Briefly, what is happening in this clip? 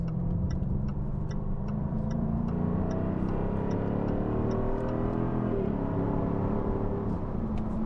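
Clicks and knocks of a fuel pump nozzle being handled.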